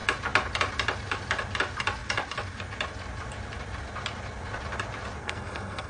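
Steel spoon clicking against a bowl while stirring thick curd and flour batter: quick light ticks, about three or four a second at first, thinning out about halfway through.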